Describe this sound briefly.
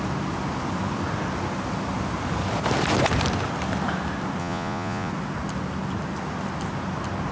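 Golf iron striking the ball on a full approach shot.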